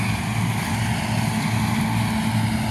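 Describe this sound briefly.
John Deere 6620 combine harvesting corn.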